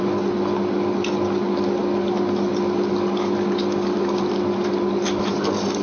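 Wet eating sounds of people eating roast chicken with their hands: chewing, with small smacks and clicks scattered through. A steady low hum runs underneath.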